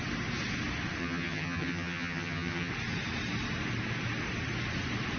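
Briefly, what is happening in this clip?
Steady, unbroken machine noise from a fried-snack production line running: motors, conveyors and cooling fans of the processing machines together.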